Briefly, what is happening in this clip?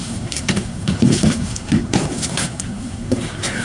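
Border collie puppies, almost four weeks old, playing and wrestling.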